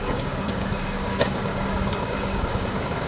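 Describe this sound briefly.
Concrete mixer truck's diesel engine idling steadily.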